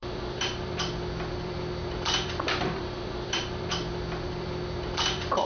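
Scattered light taps and clicks of hands working strips of tape against a painted wall, over a steady hum of room tone.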